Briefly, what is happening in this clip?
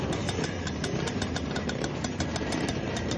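Classic two-stroke racing motorcycle engines running and being revved.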